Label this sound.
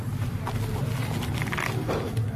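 crow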